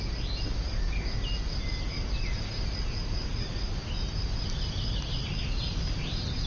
2x PZM microphones. Birds, Crickets, Bees.
Gelderland, Nederland